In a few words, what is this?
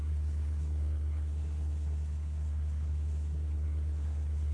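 hum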